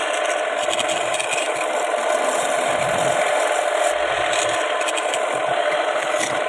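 A wood lathe is running while a hand-held turning tool made from a piece of scrap sickle iron scrapes and cuts the end of the spinning wooden workpiece. The cutting makes a continuous rasping scrape over a steady hum.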